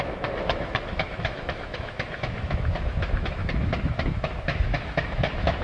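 Fireworks: fans of comets fired from the ground in quick succession, a steady run of sharp pops about four a second over a low rumble.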